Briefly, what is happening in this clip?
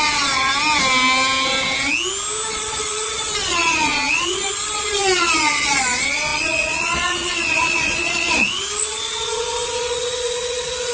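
Dremel rotary tool with a cutting disc cutting through a plastic fender flare: a high whine that repeatedly sags and recovers in pitch as the disc bogs in the cut.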